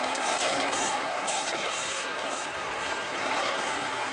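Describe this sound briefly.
New Holland TM130 tractor's diesel engine running under load as it pulls a Kverneland reversible plough through the ground, with the plough's steel frame and bodies clattering and rattling.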